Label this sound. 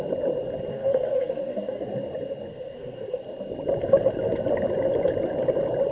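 underwater noise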